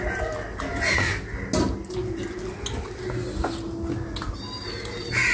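Crows cawing twice, about a second in and again near the end, over short clicks and smacks of someone eating with their hands.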